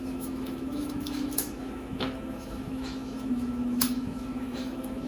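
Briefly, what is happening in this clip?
Trading cards being handled and set down on a cloth playmat: a few sharp short clicks and taps. Under them runs a faint held tone that shifts in pitch now and then.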